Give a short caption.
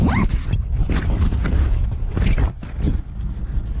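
Handling noise from a camera being carried and turned over in the hands: rubbing and knocking against clothing and skin, with a heavy low rumble of wind on the microphone. A few brief higher-pitched sounds come over it.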